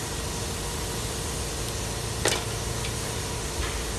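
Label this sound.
background noise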